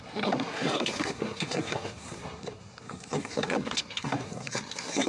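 RV shore-power cord being pulled out of its side compartment: heavy cable dragging and rubbing against the hatch, with scattered knocks and clicks.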